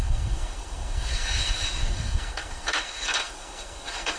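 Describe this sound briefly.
Aluminum roll-up camp table top being folded and stacked by hand: the metal slats rattle and scrape.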